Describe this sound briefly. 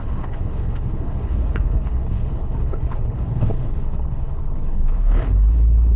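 Steady low rumble of a car driving on a road.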